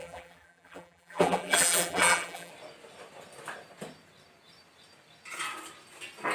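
Dry firewood sticks clattering and knocking against each other as they are pulled from a plastic crate and handled. The loudest burst of clatter comes about one and a half seconds in, with smaller knocks near the end.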